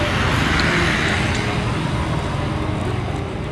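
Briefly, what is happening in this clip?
Road traffic.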